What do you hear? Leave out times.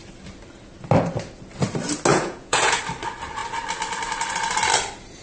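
Plastic knocks and clatter as a white plastic honey tub is set down on a stone worktop and handled.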